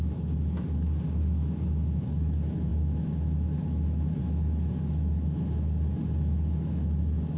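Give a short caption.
Steady low drone of a turboprop airliner's engines and propellers heard inside the cabin on final approach, landing gear down.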